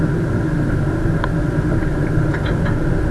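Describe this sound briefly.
Steady drone of a car's engine and road noise.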